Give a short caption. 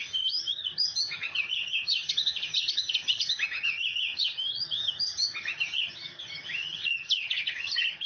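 Oriental magpie-robin (kacer) singing nonstop: a fast, unbroken stream of varied whistled notes and quick sweeping phrases.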